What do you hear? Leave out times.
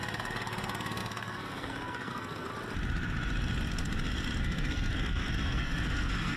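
Single-cylinder diesel engine of a two-wheel walking tractor running steadily while hauling a trailer of rice sacks through mud.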